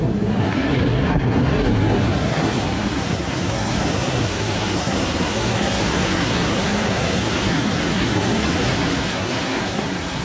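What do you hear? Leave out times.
Ocean surf breaking and washing up a sandy beach, rising and falling in several louder surges, with wind buffeting the microphone.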